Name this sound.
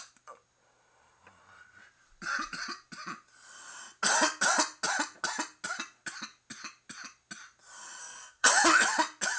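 cough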